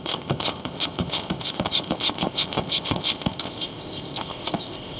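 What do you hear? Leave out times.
Quick runs of light clicking from a Rain Bird 100-HV plastic sprinkler valve being worked by hand at its solenoid.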